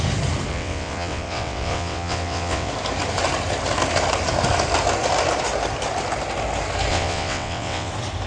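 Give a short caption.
LEGO 60337 Express Passenger Train running on plastic track: the Powered Up train motor whirs steadily while the wheels click over the track joints.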